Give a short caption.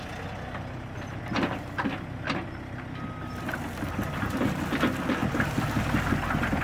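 Komatsu PC60-7E mini excavator's diesel engine running under load while the machine swings and works its boom, arm and bucket.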